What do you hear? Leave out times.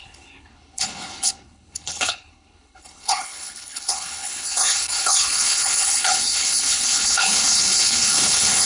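Bacon sizzling in a cast-iron skillet over charcoal, the hiss growing louder as the pan heats and the fat renders. Metal tongs click and scrape against the pan as the pieces are stirred.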